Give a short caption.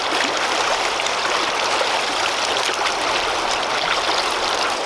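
Fast-flowing river rushing steadily, with splashing from hands working in the shallows.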